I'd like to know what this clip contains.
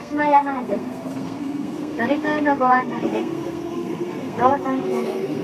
Announcement train accelerating Tokyo japan next station Nihombashi edlarez vsnr
PA Announcement, train accelerating sound recorded inside the wagon, departing Train next station Nihombashi Tokyo japan edlarez vsnr.
announcement, depart, departing-train, japan, next-station, nijonbashi, pa, station, Subway, tokyo, train